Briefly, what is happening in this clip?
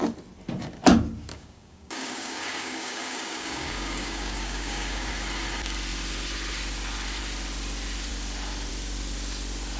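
Knocks, clicks and scraping as rusty metal toy parts are handled and a blast-cabinet door latch is worked.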